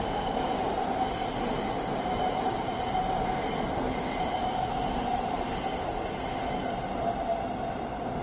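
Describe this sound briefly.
Thameslink Class 700 electric multiple unit pulling in and braking: a whine that slowly falls in pitch over the rumble of the wheels.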